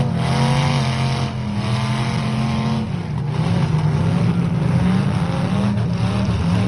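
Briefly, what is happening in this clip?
Several demolition derby cars' engines running loud together and revving up and down, with occasional bangs of metal on metal as the cars ram each other.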